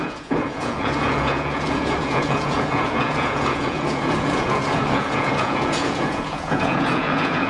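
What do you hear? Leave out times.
1897 Whitcomb eight-foot metal planer running under belt drive, with a loud, steady mechanical clatter of belts and gears as the table travels.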